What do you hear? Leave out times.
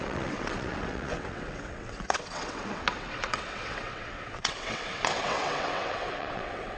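Ice hockey skates gliding and scraping on rink ice.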